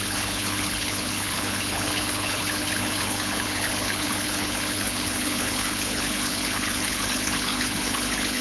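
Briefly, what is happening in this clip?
Aquarium water pump and filter running: a steady rush of trickling water over a constant low hum.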